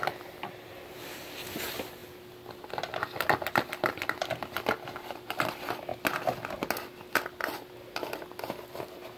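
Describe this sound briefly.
Littlest Pet Shop plastic figures being handled and set down on a plastic playset: light, irregular clicks and taps mixed with soft rustling.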